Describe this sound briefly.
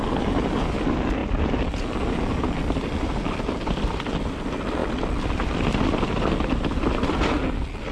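Wind buffeting an action camera's microphone as a mountain bike rolls down a dirt forest trail, with tyre rumble and the knocks and rattle of the bike over bumps.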